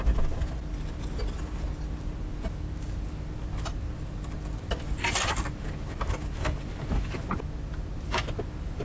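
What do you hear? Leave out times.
Scattered clicks, taps and rattles of cables and connectors being handled and plugged in inside a metal PC tower case.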